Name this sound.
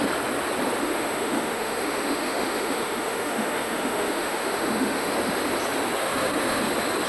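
stream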